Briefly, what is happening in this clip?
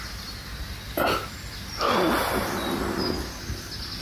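Light rain falling on the leaves, a soft steady hiss.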